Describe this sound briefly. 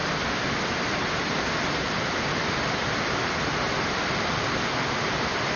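Heavy rain pouring steadily on a corrugated sheet-metal roof, an even, unbroken hiss.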